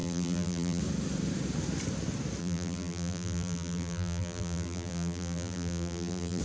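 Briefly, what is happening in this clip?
Road traffic.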